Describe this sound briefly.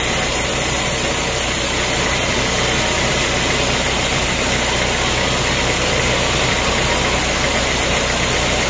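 A band sawmill running steadily, its blade ripping lengthwise through a very hard, heavy acacia log.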